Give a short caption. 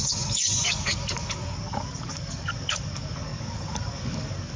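Newborn macaque crying in short, shrill, high-pitched squeaks.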